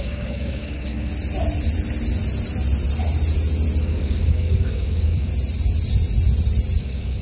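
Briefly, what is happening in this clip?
A steady, high-pitched chorus of insects, over a low rumble.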